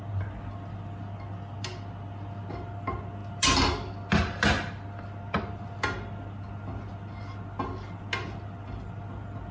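Wooden spoon knocking and scraping on a nonstick frying pan: a short scrape then two sharp knocks about four seconds in, followed by a few lighter taps as it stirs in the pan. A faint steady hum lies underneath.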